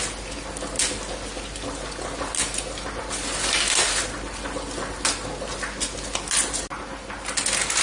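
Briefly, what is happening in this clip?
Salad being prepared by hand: lettuce and rocket leaves torn and dropped into a bowl with scattered clicks and rustles, and a plastic salad bag crinkled.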